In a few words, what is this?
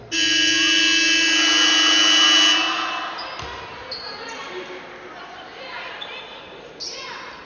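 game horn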